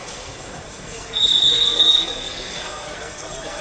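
A referee's whistle blown once, a single steady high tone held for about a second, heard over the murmur of voices in a large hall.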